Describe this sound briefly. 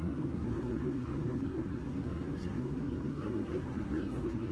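Inside a Metrolink commuter-rail coach as the train rolls slowly out of the station: a steady hum over a low rumble, with a few faint clicks.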